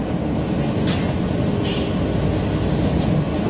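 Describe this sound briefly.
Riding inside a moving city bus: a steady rumble of engine and road noise.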